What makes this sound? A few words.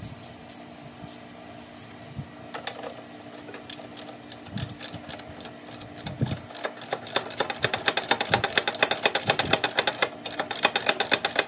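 ratchet wrench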